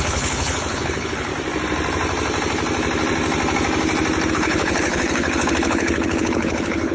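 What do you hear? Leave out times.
A 5 kVA diesel generator set's single-cylinder, water-cooled diesel engine, just started by its push-button electric starter, runs steadily with an even chugging beat.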